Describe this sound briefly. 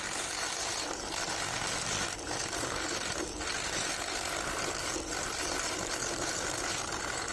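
A low machine rumble with three sharp clicks.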